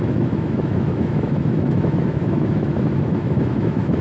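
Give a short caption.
Steady road and engine noise heard from inside a moving car's cabin, its tyres running on a wet road.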